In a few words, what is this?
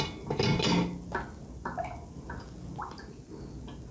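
pouring liquid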